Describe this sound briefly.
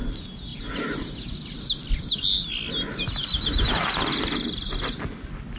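A songbird singing long, fast trills of evenly repeated high notes, one running into the next. A few soft knocks and a brief rustle are heard beneath it.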